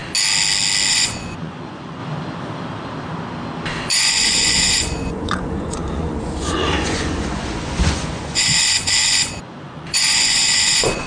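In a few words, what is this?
doorbell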